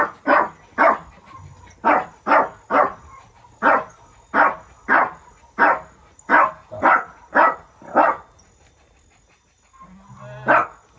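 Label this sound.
dog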